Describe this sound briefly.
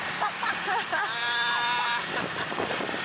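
Motor scooters riding along a street: a steady engine hum under rushing wind and road noise.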